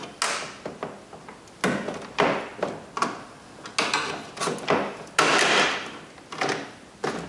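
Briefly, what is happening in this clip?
Plastic push-pin clips being pried out of a plastic front engine-bay panel with a flat-blade screwdriver, and the panel worked loose and lifted off. An irregular string of clicks, snaps and scraping plastic rubs.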